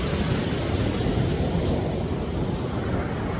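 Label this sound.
ocean waves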